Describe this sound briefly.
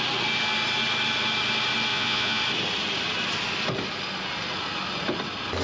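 Jobsite machinery in a run of short cuts.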